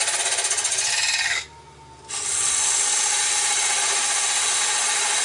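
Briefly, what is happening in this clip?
A diamond parting tool cutting into wood spinning on a mini lathe: a steady scraping noise as it plunges straight in to cut a tenon in half-blade steps.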